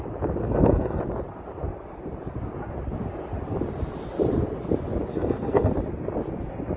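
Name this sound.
wind noise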